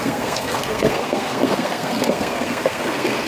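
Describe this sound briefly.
Water trickling and splashing along the hull of a Hobie Adventure Island sailing kayak trimaran moving slowly in light wind, with small knocks.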